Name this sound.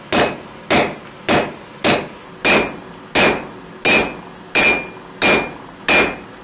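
hammer on anvil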